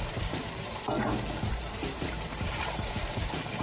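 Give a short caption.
Onion-tomato masala and turnip chunks sizzling in a wok while being stirred with a wooden spoon.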